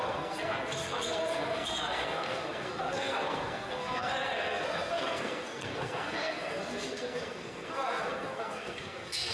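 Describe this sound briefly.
Indoor futsal play in a large, echoing sports hall: indistinct players' shouts and calls, with repeated knocks of the ball being kicked and bouncing on the wooden floor.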